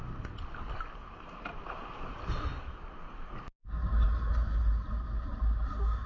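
Sounds on a small boat: water noise with scattered knocks, then after an abrupt cut about three and a half seconds in, a boat engine running with a steady low rumble and a faint whine.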